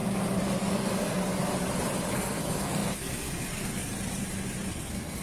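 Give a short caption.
Steady diesel drone of a passenger train's locomotive and power car moving slowly through a station, with a low even hum.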